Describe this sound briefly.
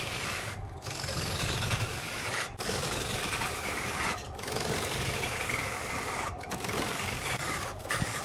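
Turning tool cutting into a spinning jackfruit wood blank on a lathe: a harsh scraping hiss in repeated passes, broken by many short breaks, over the low hum of the running lathe.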